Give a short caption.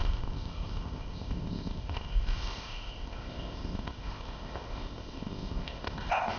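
Domestic cat purring steadily while asleep, a low continuous rumble, with a few brief clicks over it.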